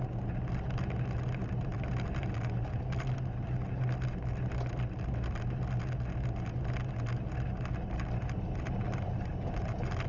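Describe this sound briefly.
Air Tractor 802's turboprop engine and spinning propeller running steadily at low power, heard from inside the cockpit as the plane rolls along a dirt farm road. The steady drone comes with a stream of small clicks and rattles.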